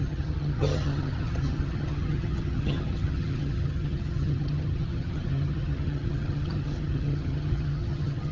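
Steady low rumble of background ambience, with a couple of brief sharp sounds about a second and about two and a half seconds in.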